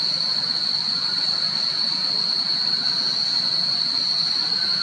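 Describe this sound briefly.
Cicadas droning in one steady, high-pitched, unbroken chorus.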